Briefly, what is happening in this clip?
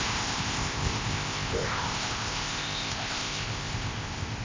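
Steady wind rumble on the microphone.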